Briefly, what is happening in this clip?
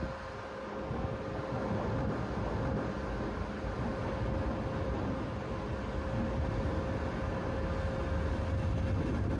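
ČD railjet of Siemens Viaggio Comfort coaches rolling into the station, pushed from the rear by a class 1216 Taurus electric locomotive.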